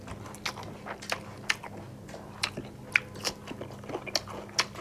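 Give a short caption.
Several people eating chicken and rice by hand close to the microphone: biting into chicken pieces and chewing. There are frequent small clicks.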